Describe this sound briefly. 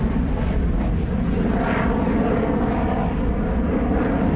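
Single-engine F-16 fighter jet running with its afterburner lit through a tight, high-g turn: a loud, continuous jet roar with a sweeping, phasing tone.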